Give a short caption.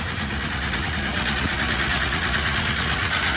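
Asphalt distributor truck's engine running with a steady low rumble, starting a moment in.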